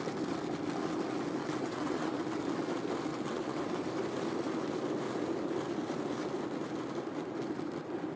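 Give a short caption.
Cabin noise of an Airbus A320-200 on its landing rollout: the steady rush of the CFM engines in reverse thrust, with the rumble and rattle of the airframe rolling over the runway.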